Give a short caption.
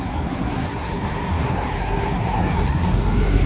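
A car driving through a street intersection, its engine and tyre noise growing louder as it approaches.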